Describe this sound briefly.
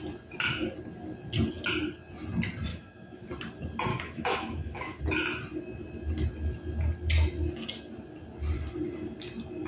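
A metal fork clinking and scraping irregularly against a plate of rice and fried chicken, with close-up chewing of the chicken in between.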